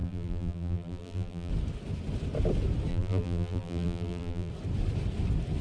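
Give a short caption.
Loud, fluctuating low rumble of a car driving through a snowstorm: tyre and road noise mixed with wind buffeting, heard from inside the vehicle.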